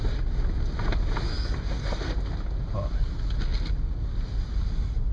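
Sleeping bag and bedding rustling as a person shifts and sits up, with a few light clicks, over a steady low rumble. A short "oh" comes a little past halfway.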